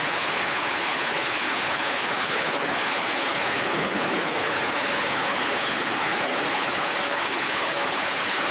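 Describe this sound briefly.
Geared tilting drive of a 500 kg welding positioner running, a faint steady whine under a steady rushing noise.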